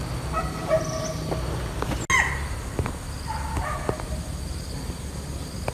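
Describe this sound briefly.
Red junglefowl rooster crowing several times in short crows.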